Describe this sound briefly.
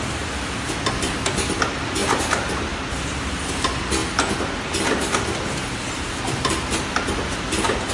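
Automatic round-bottle labelling machine running: a steady hum from its conveyor and drive.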